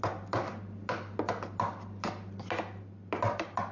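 A spoon stirring thick tomato pizza sauce in a glass bowl, clinking against the glass in irregular taps about three times a second.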